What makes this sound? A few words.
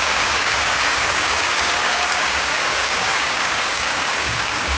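audience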